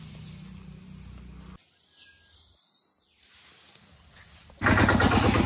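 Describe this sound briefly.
Engine of a two-wheel tractor (power tiller) running, driven over spread rice straw.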